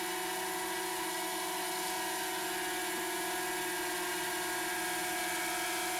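DJI Mavic Mini quadcopter's propellers running with a loud, steady whine that holds one pitch.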